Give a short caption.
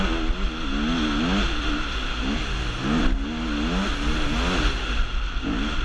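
A 2017 Husqvarna enduro motorcycle engine heard from the rider's helmet camera.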